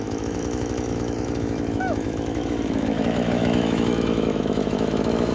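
Gasoline chainsaw engine running while held clear of the wood, not cutting; its pitch drops a little about two and a half seconds in and then holds steady.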